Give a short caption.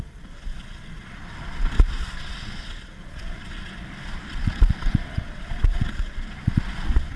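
Wind buffeting an action camera's microphone during a ski run downhill, a heavy irregular rumble, with the hiss and scrape of skis on groomed snow rising and falling in uneven swells.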